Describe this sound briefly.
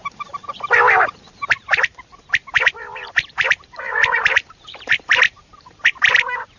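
Common quail calls played as a hunting lure: a dense, irregular run of short, sharp chirps and clicks, broken by a few longer, fuller calls.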